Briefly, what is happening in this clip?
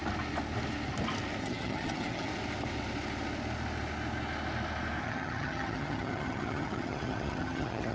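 Valtra 8350 tractor's six-cylinder diesel running steadily at working speed, driving the hydraulics of a Palms 12D forestry trailer crane as it handles logs, its pitch sagging and recovering slightly as the crane works.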